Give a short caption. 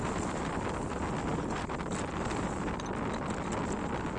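Steady, loud wind buffeting the microphone on a small outrigger boat at sea, with the noise of the choppy water around the boat beneath it.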